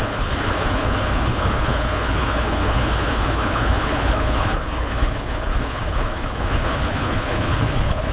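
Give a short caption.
Denver airport's rubber-tyred automated people-mover train running through its tunnel, heard from on board: a steady rumble with a motor whine that slowly rises in pitch as the train gathers speed.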